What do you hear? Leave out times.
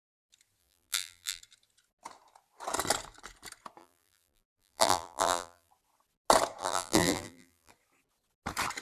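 Small die-cast toy car handled, flipped over and set down on cardboard: about ten short bursts of clicking, rattling handling noise with quiet gaps between.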